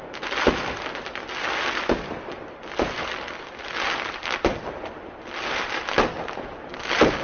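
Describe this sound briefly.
Fireworks display: aerial shells bursting one after another in quick, irregular succession, sharp bangs over continuous crackling.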